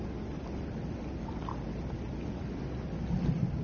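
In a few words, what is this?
river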